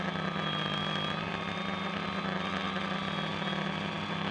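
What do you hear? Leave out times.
DJI Phantom quadcopter's motors and propellers whirring steadily in flight, heard close up from the GoPro mounted on its frame. The hum shifts up and down a little in pitch as the motors adjust speed to steer and hold position.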